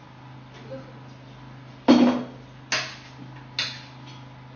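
Tableware clinking during a meal: spoons on plates and glasses on the table. There are three sharp clinks about a second apart, a little past halfway, and the first is the loudest. A steady low hum runs underneath.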